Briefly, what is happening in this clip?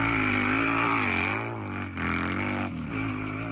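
Small underbone motorcycle engine running, its pitch rising and falling as the throttle changes.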